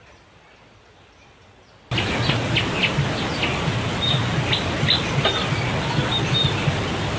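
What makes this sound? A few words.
outdoor ambience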